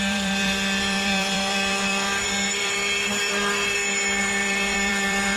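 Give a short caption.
Rubi TC-125 diamond-blade tile saw running on its guide rail, cutting steadily through a large-format tile: a constant motor whine with the hiss of the blade in the tile, its pitch dipping slightly at times under load.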